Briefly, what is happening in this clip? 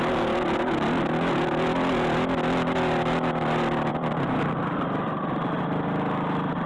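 Dirt bike engine running loud under way along a rough trail, with a steady pitch.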